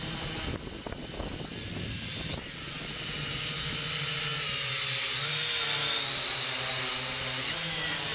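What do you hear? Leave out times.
Xtreem Fly Eye quadcopter's electric motors and propellers whining, picked up by its onboard camera with wind rushing over the microphone. The pitch of the whine rises and falls several times as the throttle changes.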